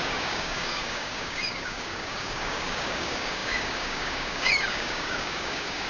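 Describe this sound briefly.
Seagulls calling, a handful of short high falling cries.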